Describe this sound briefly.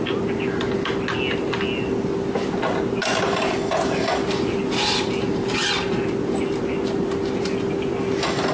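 Scattered sharp clicks and short rasping rubs as string is handled, pulled through the frame and clamped on a tennis racquet stringing machine, over a steady hum.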